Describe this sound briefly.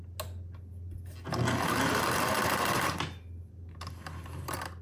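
1950s Singer 403A sewing machine stitching zigzag through two layers of denim. It runs in three spells.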